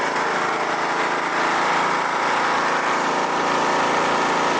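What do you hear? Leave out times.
Craftsman T110 riding lawn mower engine starting on the key and running steadily.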